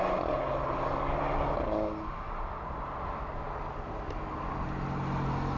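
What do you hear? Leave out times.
Tuned cars accelerating hard one after another, each engine revving up in pitch and dropping back at the gear changes.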